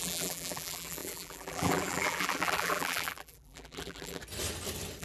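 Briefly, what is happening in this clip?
Metal costume jewelry (bracelets and earrings) jangling and clinking as gloved hands lift a bundle from a box and spread a pile out on a table.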